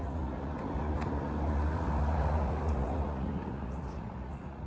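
A road vehicle passing by: a noisy rush with a low rumble that builds to a peak about halfway through and then fades away.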